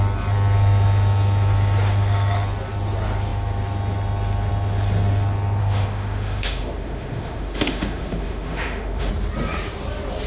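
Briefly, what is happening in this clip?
Freshly oiled electric hair clippers buzzing steadily as they trim the hair at the sides, swelling louder at times as they work close to the ear.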